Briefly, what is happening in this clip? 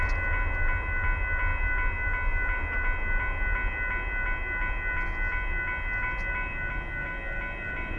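Railroad crossing warning bell dinging at a steady, rapid rate while the crossing gates rise, over a low, slowly fading rumble from the departing Union Pacific coal train.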